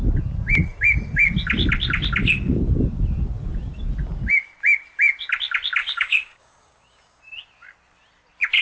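A songbird singing three short phrases, each a few repeated notes followed by a quicker, higher run of notes. A low rumble underneath stops abruptly about four and a half seconds in.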